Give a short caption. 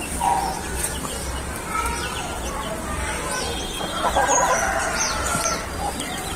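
Chickens clucking softly in short scattered calls.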